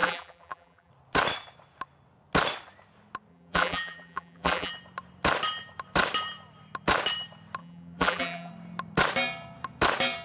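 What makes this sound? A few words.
gunshot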